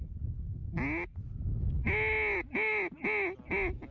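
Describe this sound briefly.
Mallard duck call blown by a hunter, imitating a hen's quacks to pull passing ducks toward the decoys. A fast run of short quacks comes first.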